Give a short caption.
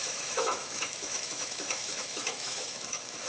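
Handheld gas torch burning with a loud, steady hiss as it heats a steel pistol frame to tin it with silver solder.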